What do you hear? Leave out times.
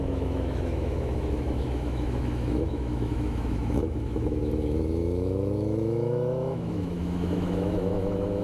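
Motorcycle engine accelerating.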